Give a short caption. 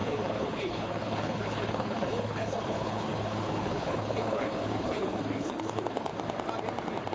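Super Puma helicopter hovering and flying off.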